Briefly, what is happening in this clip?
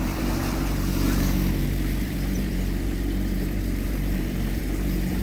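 Small boat's outboard motor running steadily under way.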